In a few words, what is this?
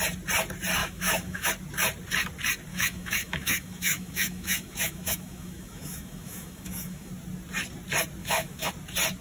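paintbrush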